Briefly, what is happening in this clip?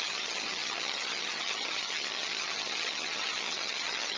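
Heavy rain falling steadily on leaves and ground, an even hiss.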